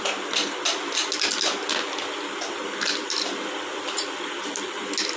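Plastic Ludo tokens tapping and clicking against the game board as they are moved, in irregular sharp clicks with quick clusters of several clicks around one and a half seconds in and near the end.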